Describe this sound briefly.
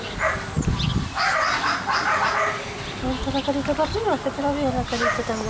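Indistinct talking in the background, with a few low knocks and bumps.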